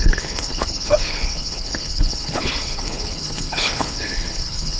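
Crickets chirping in a steady, continuous high trill, with scattered short clicks and rustles of movement through undergrowth.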